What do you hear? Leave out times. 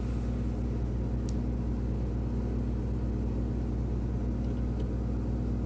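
Steady low mechanical hum of laboratory equipment, a constant drone with a few steady tones.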